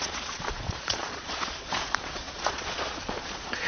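Footsteps of people walking over dry, weedy garden ground: soft, irregular scuffs and crunches.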